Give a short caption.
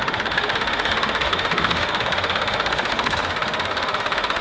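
Massey Ferguson tractor's diesel engine running steadily as the tractor creeps forward onto a sheet of glass.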